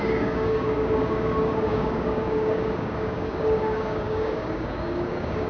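Keikyu Deto 11/12 electric work cars running slowly over the depot tracks, with a steady hum that steps down in pitch about four and a half seconds in.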